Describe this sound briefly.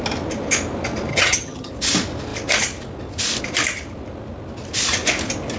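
Vertical blind slats being snapped one by one into the stem clips of the head rail.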